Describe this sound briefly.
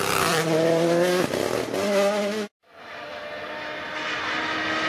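Toyota Yaris GR Rally1's 1.6-litre turbocharged four-cylinder engine driven hard, revs climbing again and again and dropping at quick gear changes.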